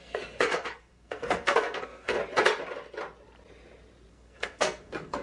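Plastic Play-Doh tools and cutters clattering and knocking on a wooden table in quick runs of taps and clicks, with a lull about three and a half seconds in and one sharp loud knock at the end.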